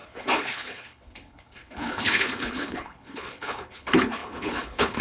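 Boiler heating water gushing unevenly out of a purge hose and splashing into a plastic bucket of dirty water, as a heating zone is purged of air.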